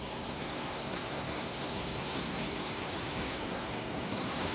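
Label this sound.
ambient noise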